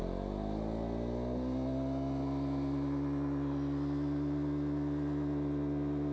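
Motorcycle engine running while riding: the revs dip briefly, climb over about two seconds, then hold steady.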